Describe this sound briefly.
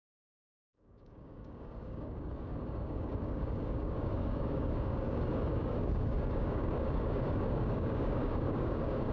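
Road noise inside a moving car.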